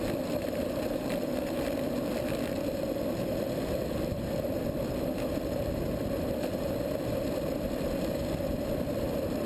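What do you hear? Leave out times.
Steady roar of wind rushing over a helmet-mounted camera's microphone, mixed with the hum of a street luge's wheels rolling on asphalt at speed.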